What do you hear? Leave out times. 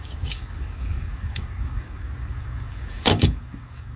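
Clicks and snaps of hand tools working Cat5e wires into a keystone network jack: a scatter of small clicks.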